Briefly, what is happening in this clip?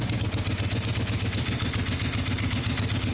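1979 Honda CB400T motorcycle's air-cooled parallel-twin engine starting.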